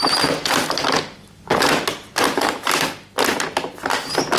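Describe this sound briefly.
A puppy rummaging in a paper bag, the stiff paper rustling and crinkling in repeated bursts with short pauses, and now and then a short whine.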